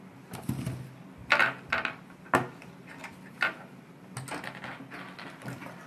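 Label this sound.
plastic toys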